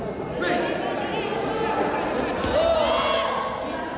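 Several men shouting over each other in a large echoing sports hall during a Kyokushin karate bout, loudest about three seconds in, with dull thuds of bare feet and blows on the floor mats.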